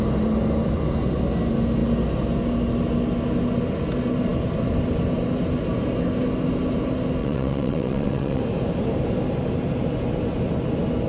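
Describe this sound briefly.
Cessna 208B Grand Caravan's single PT6A turboprop engine and propeller running, heard from inside the cabin as a loud, steady drone.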